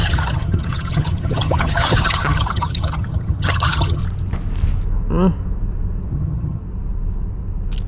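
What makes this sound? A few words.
fish splashing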